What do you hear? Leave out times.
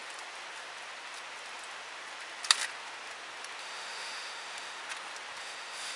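A plastic bag being crinkled and handled during a car search.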